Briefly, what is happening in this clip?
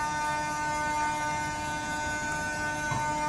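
Steady electrical hum of a stationary metro car's onboard equipment, a few even tones held unchanged while the train stands in the tunnel.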